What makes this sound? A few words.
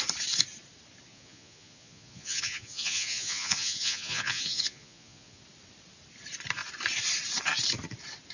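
paper pages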